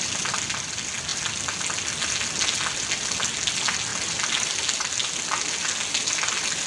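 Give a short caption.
Heavy rain falling on a tin roof, a dense steady patter of many small drop hits, with water pouring off the roof edge.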